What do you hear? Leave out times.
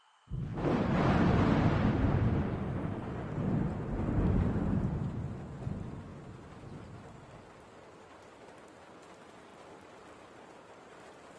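Thunderstorm.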